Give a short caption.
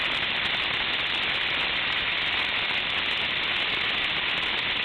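Radio-controlled car's motor, gears and tyres on pavement, heard up close through the camera riding on the car.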